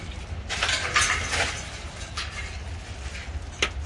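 A few short scratchy rustles about a second in and one sharp click near the end, as an African grey parrot shifts about on a driftwood perch.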